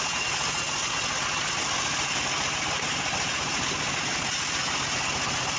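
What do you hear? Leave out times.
Homemade band sawmill running steadily, its band blade ripping lengthwise through a log while the machine's drive engine runs.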